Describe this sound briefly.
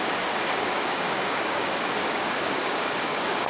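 Steady, even hiss of background room noise.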